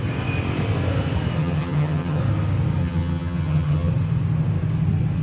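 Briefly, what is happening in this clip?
A motor running with a steady low rumble.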